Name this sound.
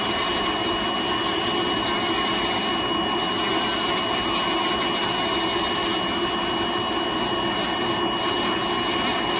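nail drill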